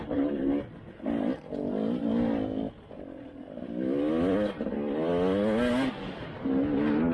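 Dirt bike engine revving on and off the throttle in short bursts, with two longer pulls rising in pitch between about three and a half and five and a half seconds in.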